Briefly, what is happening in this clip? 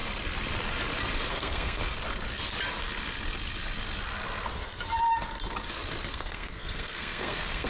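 Mountain bike riding an overgrown singletrack: a steady swish of tall grass and leaves brushing against the bike and rider, over the rattle and ratcheting tick of the bike itself.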